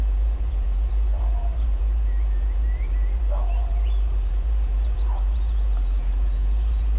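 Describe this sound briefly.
Steady low rumble with small birds chirping faintly and intermittently over it.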